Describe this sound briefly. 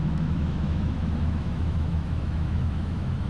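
2015 Ford Mondeo idling steadily, a constant low hum.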